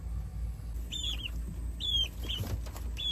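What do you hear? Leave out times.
Young turkey poults and chicks peeping.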